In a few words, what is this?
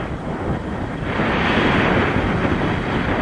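wind noise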